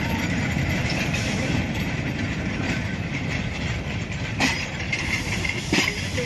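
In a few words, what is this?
steam locomotive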